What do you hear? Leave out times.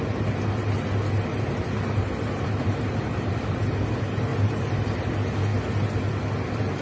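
A steady low hum with an even rushing noise, as from a small motor or fan running, under a thick sauce simmering and being stirred with a wooden spatula in a nonstick pan.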